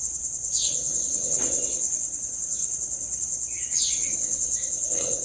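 Cricket chirping in a fast, even, high-pitched pulse, with a few faint squeaks of a marker writing on a whiteboard.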